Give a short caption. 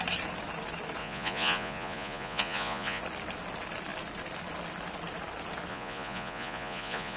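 Vegetable chop suey sizzling steadily in an aluminium wok.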